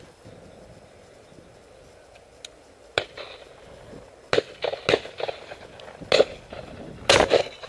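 Shotguns firing: about six sharp shots spread over the last five seconds, each with a short echo, the loudest a quick pair near the end.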